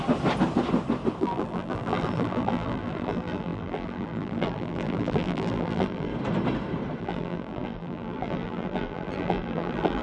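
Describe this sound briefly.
Steam tank locomotive hauling a train of coal hopper wagons past.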